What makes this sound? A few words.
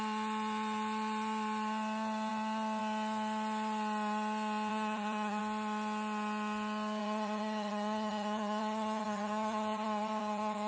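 chainsaw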